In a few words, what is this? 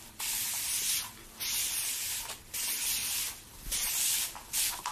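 rubbing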